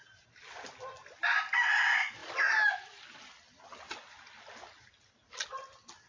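A rooster crowing once: a drawn-out call of about a second and a half that drops in pitch at the end. A few faint sharp clicks follow later.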